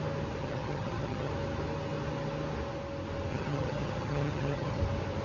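A steady mechanical hum over a hiss, with a constant mid-pitched tone, like a running fan or air-conditioning unit. There is one light knock about five seconds in.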